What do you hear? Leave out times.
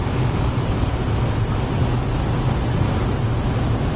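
Inside the cabin of a G-Power twin-supercharged BMW M5 V10 at very high Autobahn speed: the engine pulls hard under heavy wind and road roar, a steady deep din.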